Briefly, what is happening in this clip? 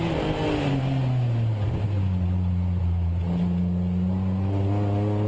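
BMW Z4 M Coupé race car's straight-six engine heard from inside the cockpit at racing speed.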